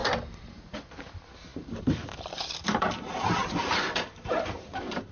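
Lengths of wood stock being handled on the miter saw table: a run of clacks and scrapes, with the sharpest knock about two and a half seconds in.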